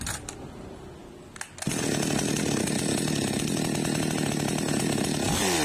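A few clicks, then a Zomax two-stroke chainsaw engine starts suddenly about one and a half seconds in and runs steadily on its first test run after a carburettor repair. Near the end its pitch repeatedly rises and falls as the engine speed surges.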